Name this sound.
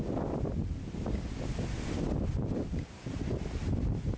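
horse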